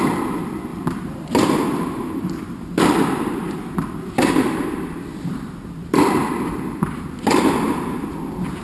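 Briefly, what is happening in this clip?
Tennis rally.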